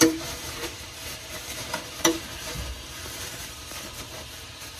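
An activated carbon filter being handled and pushed into its slot inside a 3D printer's enclosure: two sharp plastic knocks about two seconds apart, with light scraping and rustling between them.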